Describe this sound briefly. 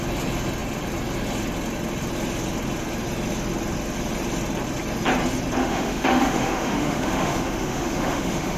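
Road traffic.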